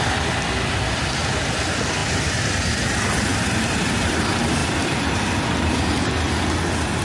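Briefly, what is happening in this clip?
Steady city street noise from passing road traffic, with an even low hum and no distinct events.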